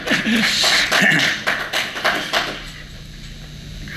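Brief laughter that dies away about two and a half seconds in, leaving quiet room tone.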